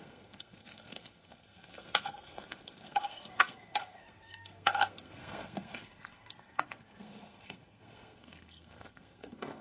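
Dried shrimp scraped out of a clay bowl with a plastic spoon into a pot of broth, the spoon and bowls knocking and clinking on the earthenware, followed by quieter stirring. A handful of sharp clinks, some briefly ringing, fall in the first half.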